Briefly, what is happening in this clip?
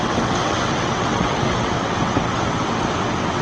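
Surf breaking and washing over rocks and concrete breakwater blocks: a steady rush of sea water.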